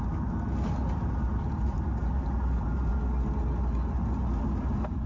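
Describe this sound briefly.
Cabin noise over the wing of a Boeing 737-8 MAX landing: the steady roar of its CFM LEAP-1B engines and airflow.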